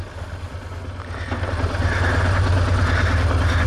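BMW R1200GS boxer-twin engine running at low speed as the motorcycle rolls along a gravel road, a steady low throb that grows louder over the second half.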